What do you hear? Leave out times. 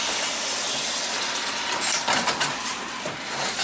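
Ground beef sizzling in a frying pan while a wooden spatula stirs and breaks it up, with scrapes and sharp taps against the pan.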